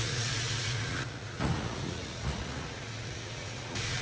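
Wall-mounted hand dryer blowing: a steady motor hum under a rush of air. The hiss of the air dulls for a few seconds midway, with a couple of faint low knocks.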